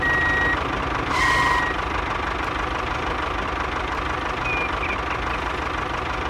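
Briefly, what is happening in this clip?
A vehicle engine running steadily.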